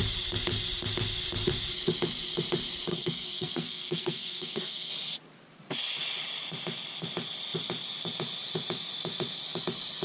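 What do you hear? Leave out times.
Pulsed DC TIG welding arc from a Fronius TransTig 210.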